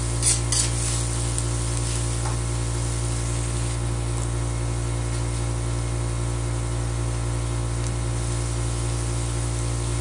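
Diced onions and garlic sizzling in oil in a stainless steel wok over a steady low hum. A metal spoon scrapes and knocks against the pan a few times near the start and again near the end as it stirs.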